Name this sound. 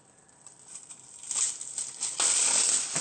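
plastic wrapping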